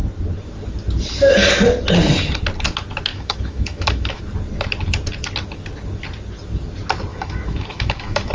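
Computer keyboard typing: runs of quick key clicks with short pauses between words. About one and a half seconds in come two short muffled noises, louder than the keys.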